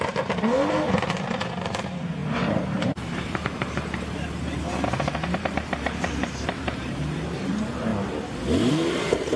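Performance car engines revving and accelerating away. A Honda Civic Type R's turbocharged four sounds first in short rising-and-falling blips; then, after a sudden cut a little over two and a half seconds in, a BMW Alpina B3 Biturbo's twin-turbo straight-six revs up in several rising sweeps as it pulls away.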